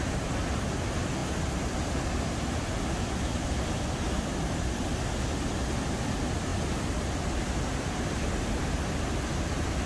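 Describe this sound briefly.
Athabasca Falls: the Athabasca River pouring over the rock lip into the gorge, a loud, steady rush of falling water that is heavy in the low end.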